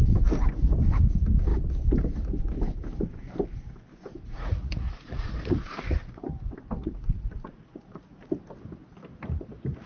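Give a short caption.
Wind rumbling on the microphone in gusts while fishing gear is handled in a small boat.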